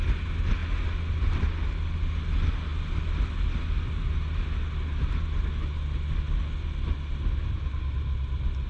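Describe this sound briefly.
Suzuki GSF1250S Bandit's inline-four engine running steadily at road speed under wind and road noise.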